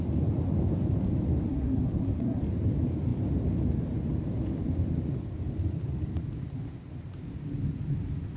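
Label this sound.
thunder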